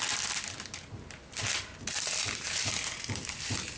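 Small plastic bags of diamond painting drills crinkling as they are handled, in irregular bursts with a quieter gap about a second in.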